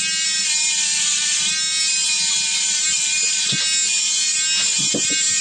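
Handheld electric shaver running with a steady buzz as it is moved over a freshly shaved scalp.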